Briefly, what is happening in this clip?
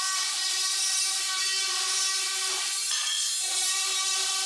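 Oscillating multi-tool cutting into a wooden door jamb, plunging out the recess for a jamb switch box. A steady high-pitched buzz that wavers briefly a few times as the blade is worked into the wood.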